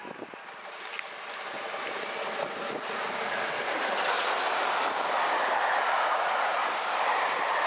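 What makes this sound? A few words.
steam locomotive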